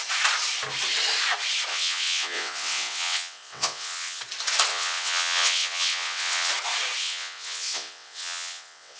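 A sponge damp with vinegar scrubbing back and forth across a kitchen cabinet shelf, in repeated rubbing strokes. Two light knocks come about a second and three and a half seconds in.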